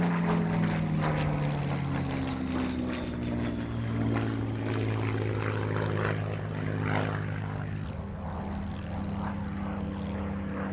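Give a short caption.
Supermarine Spitfire's Merlin V12 piston engine droning as it flies a display pass.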